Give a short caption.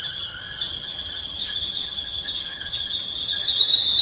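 Stovetop kettle whistling as it comes to the boil: a faint whistle that climbs in pitch and grows louder, holds a steady high tone.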